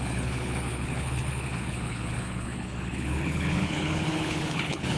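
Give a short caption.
Heavy diesel engine of a crawler bulldozer running hard under load as it pushes a loaded log truck stuck in mud.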